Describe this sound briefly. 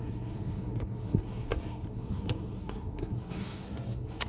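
Trading-card pack wrapper crinkling and tearing as it is opened by hand, in two bouts.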